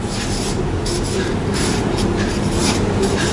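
Marker pen writing a word on chart paper: a run of faint, short strokes.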